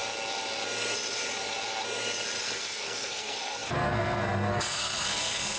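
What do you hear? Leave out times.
Small benchtop wood lathe running with a steady motor hum while a spinning wood blank is turned: a turning tool scraping and cutting the wood, and sandpaper rubbing against it. The sound changes abruptly several times.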